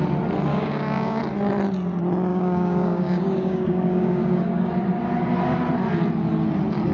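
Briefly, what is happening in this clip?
Engines of several dirt-track stock cars running around the oval, their pitch rising and falling as the cars lift and accelerate through the turns.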